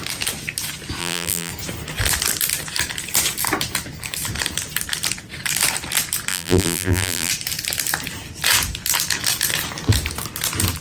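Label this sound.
foil wrapper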